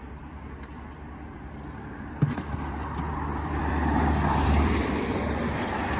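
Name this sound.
car traffic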